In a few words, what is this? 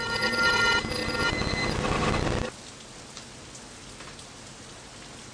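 film score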